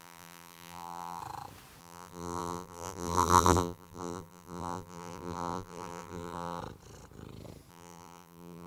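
Tabby cat purring loudly, in swells about once a second, loudest a little over three seconds in as its face comes right up to the microphone.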